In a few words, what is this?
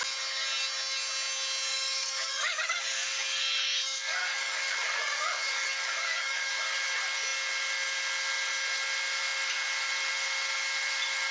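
saw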